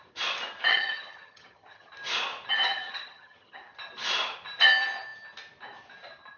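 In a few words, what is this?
barbell plates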